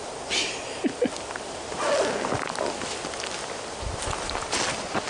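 A person getting up from a cushioned chair and walking off over ground covered in dry pine needles: scattered footsteps and rustling, with a low thud partway through.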